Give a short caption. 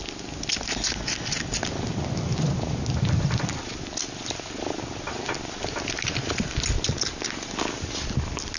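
Kittens purring faintly, with scattered small clicks and rustles from them shifting in the hands.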